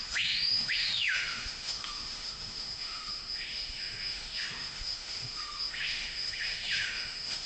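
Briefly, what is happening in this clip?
Steady high, pulsing insect trill, with a bird repeatedly giving short whistled calls that sweep up and back down, often in twos or threes.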